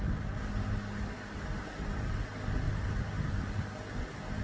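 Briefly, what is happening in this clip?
A steady low machine hum that swells and dips a little in loudness.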